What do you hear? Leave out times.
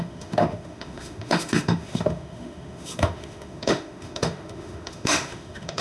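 Snap-lock lid of a plastic food container being pressed on and its clip flaps snapped shut: a run of sharp plastic clicks and knocks.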